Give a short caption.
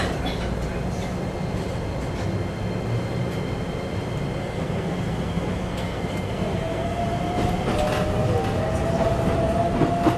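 Keikyu New 1000 series electric train heard from inside the passenger car while running.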